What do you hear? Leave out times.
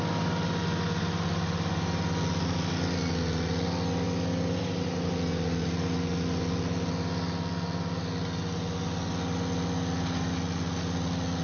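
Ditch Witch SK600 mini skid steer running steadily while its hydraulic flail mower attachment cuts through brush.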